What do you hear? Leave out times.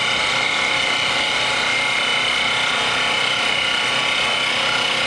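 CNC wood turning lathe cutting a spinning wooden blank: a steady, loud, high-pitched cutting noise.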